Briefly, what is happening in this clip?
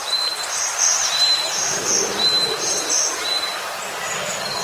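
A shallow stream trickling and babbling over rocks.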